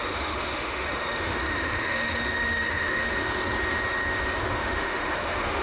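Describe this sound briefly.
Steady drone of drilling-rig machinery.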